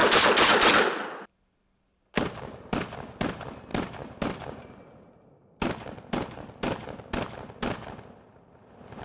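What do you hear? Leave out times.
Rapid semi-automatic fire from a Panzer BP-12 Gen2 12-gauge bullpup shotgun shooting 00 buckshot.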